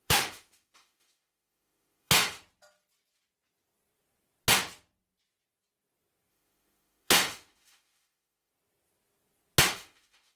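Umarex Beretta 84 FS CO2 4.5 mm BB pistol firing five shots, about two and a half seconds apart. Each shot is a sharp crack that dies away quickly, and a faint tick follows the first two.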